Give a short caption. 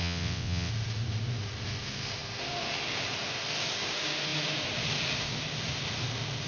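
Stick (rod) welder's electric arc crackling and hissing steadily.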